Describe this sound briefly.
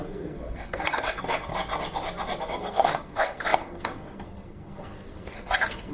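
Small hand file being worked by hand in quick back-and-forth strokes on a pipe part clamped in a bench vise, with a few brief pauses between runs of strokes.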